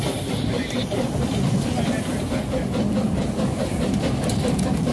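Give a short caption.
Narrow-gauge steam train running, heard from an open carriage: a steady rumble of wheels on the rails.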